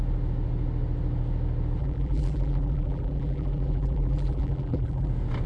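A truck's diesel engine idles, heard from inside the cab as a steady, unchanging low hum.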